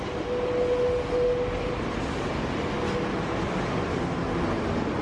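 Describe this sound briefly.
Spirit of Queensland diesel tilt train pulling out and rolling past the platform: a steady rumble and clatter of carriages over the rails.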